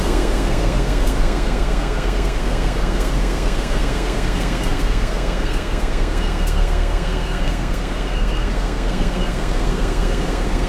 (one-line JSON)
{"title": "Unnamed Road, Malton, UK - inside church porch ... outside storm erik ...", "date": "2019-02-09 07:20:00", "description": "inside church porch ... outside .. on the outskirts of storm erik ... open lavaliers on T bar on tripod ... background noise ... the mating call of the reversing tractor ...", "latitude": "54.12", "longitude": "-0.54", "altitude": "84", "timezone": "Europe/London"}